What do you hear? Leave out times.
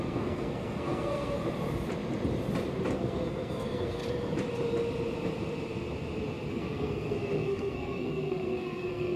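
Seibu Railway electric commuter train running, a steady rumble of wheels on rail with scattered clicks.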